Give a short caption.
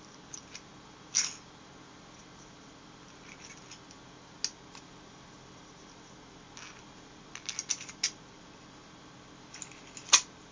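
Light plastic clicks and clacks of a 3D-printed prop revolver being handled and its cylinder worked by hand, scattered and irregular.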